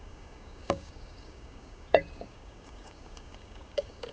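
Three knocks as a stainless steel mug and a plastic pour-over coffee dripper are set down on a wooden picnic table. The loudest comes about one and a half seconds in and rings briefly.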